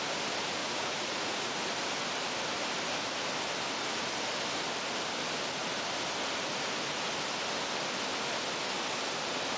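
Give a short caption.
A tall waterfall, about 35 m high, pouring steadily: loud, even rushing water that does not change.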